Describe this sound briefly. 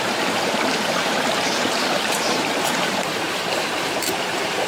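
Shallow stream running over stones, a steady rush of water.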